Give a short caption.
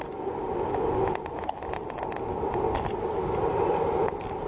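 Road bike ridden at race speed, heard from a handlebar-mounted camera: a steady hum of tyres and wind on the pavement that swells in stretches, with many small rattles and clicks as the bike and mount go over bumps.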